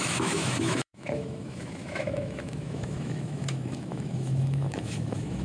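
A spatula stirring chopped bell peppers sizzling in a non-stick frying pan, with scraping strokes. It cuts off abruptly about half a second in. After that, only a few faint taps and rustles of hands handling a roll of dough on a plastic cutting board are heard.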